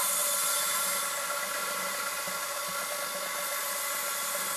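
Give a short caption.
A steady hum of several fixed tones under an even hiss.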